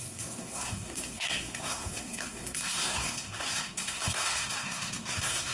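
Egg sizzling in a nonstick frying pan, with kitchen clatter: two sharp knocks stand out, about one and a half seconds in and again past four seconds.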